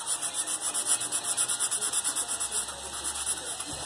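Felt-tip marker scratching over paper in quick, even back-and-forth strokes while colouring in an area, with a small click near the end.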